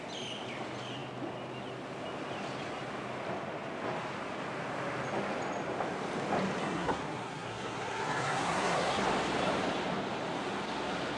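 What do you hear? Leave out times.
Electric tram approaching along its rails: a steady rumble of wheels on track that grows louder as it nears.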